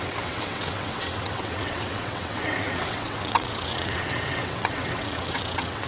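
Lock pick working the pins of a five-pin brass rim cylinder: a handful of faint, sparse ticks, the clearest a little past halfway, over a faint steady hum.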